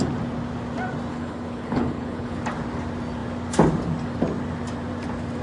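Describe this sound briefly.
Hushed stadium ambience: a steady low hum with a few scattered sharp clicks or knocks.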